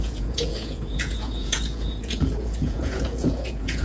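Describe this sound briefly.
Close-up eating sounds from several people eating rice with their fingers: irregular wet lip smacks, chewing clicks and squelches, with fingers working the rice on the plates.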